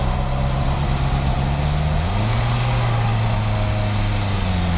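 Honda CB650R's inline-four engine idling and crawling in stop-and-go traffic. Its pitch steps up a little over two seconds in and settles back down near the end.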